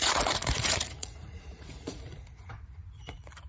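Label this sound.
card pack wrapper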